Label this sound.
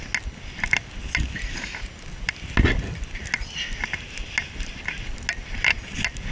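footsteps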